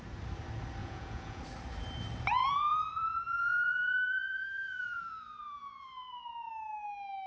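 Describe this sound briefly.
Heavy low rumble of a fire engine's diesel pulling out.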